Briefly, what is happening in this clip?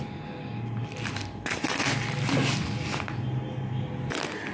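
Plastic grocery packets crinkling and being set down on a table, in a few separate short bouts of rustling with light knocks.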